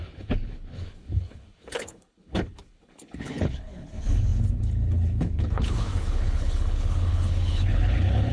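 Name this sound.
car engine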